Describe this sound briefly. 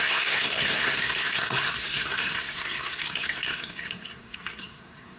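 Water kefir poured from a glass jug through a small metal mesh strainer into a plastic jug.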